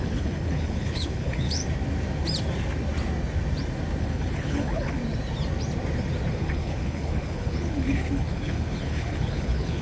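A few short, high bird chirps scattered over a steady low outdoor rumble.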